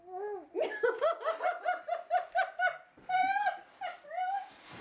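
A woman laughing hard: a quick run of high-pitched 'ha' pulses, about five a second, then a second, longer stretch of laughter.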